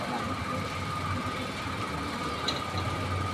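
Steady background din of a busy wholesale market: a constant low hum with a thin, steady high whine over it, and a few faint light knocks.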